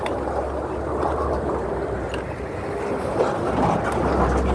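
Wind noise on the microphone and road noise from a moving mountain bike, with motor traffic going by. Near the end a passing truck's engine adds a low, steady hum.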